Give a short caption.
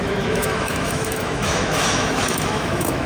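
Small repair tools working on a phone: a few sharp light clicks and a short stretch of scraping, over a steady background hiss.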